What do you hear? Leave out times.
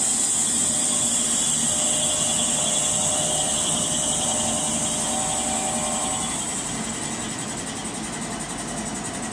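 Csepel MC 1250 CNC machining centre running, with a steady high-pitched hiss over its mechanical noise.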